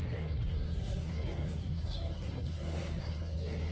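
Farmyard ambience: a steady low hum with faint bird chirps over it.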